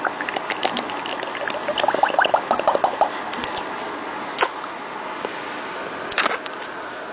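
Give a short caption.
African grey parrot clicking close to the microphone: scattered single clicks.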